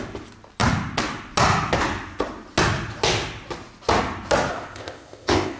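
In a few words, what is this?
focus mitt strikes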